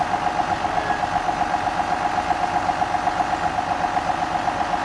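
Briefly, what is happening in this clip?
Tractor's diesel engine running steadily with an even, fast throb and a steady high hum over it.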